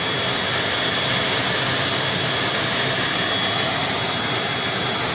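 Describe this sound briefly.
Turboprop airliner engine running steadily on the apron: a loud, even rushing noise with a thin, high, steady whine.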